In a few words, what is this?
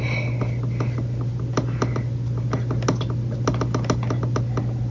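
fingertips tapping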